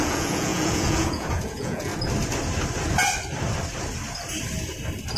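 Interior noise of a NEKRTC state-transport bus on the move: a steady engine and road rumble heard from inside the cabin. A single short, loud sharp clack about three seconds in.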